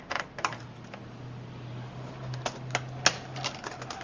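A screwdriver working a keyboard screw out of a laptop's plastic base: a scattered series of small sharp clicks and ticks, with a low steady hum through the middle.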